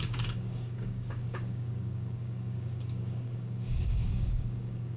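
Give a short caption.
Typing on a computer keyboard.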